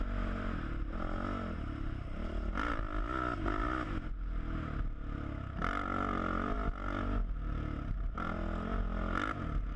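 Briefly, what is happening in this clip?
Sport ATV engine revving up and down as the quad is ridden, its pitch repeatedly rising and falling, with heavy wind rumble on the helmet-mounted microphone.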